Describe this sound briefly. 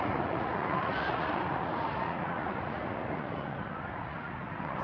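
An F-35B's jet engine running in a low hover as the jet descends to land, a loud steady roar.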